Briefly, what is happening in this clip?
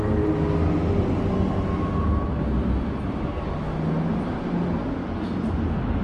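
Road traffic on a city street.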